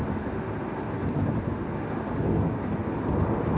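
Low road and engine rumble heard from inside a moving car, steady with small swells, with a few faint ticks.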